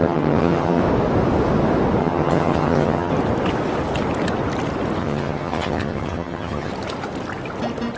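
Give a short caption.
Open-sea ambience.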